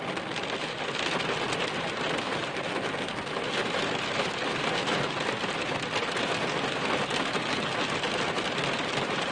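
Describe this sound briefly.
Steady rain falling: a dense, even spatter of many drops, unbroken throughout.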